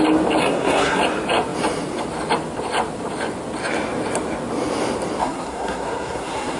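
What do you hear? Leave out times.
A large taper tap being turned by hand to cut a 1-inch thread in aluminium pipe.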